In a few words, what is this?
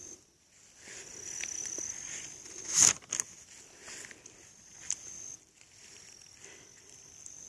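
insect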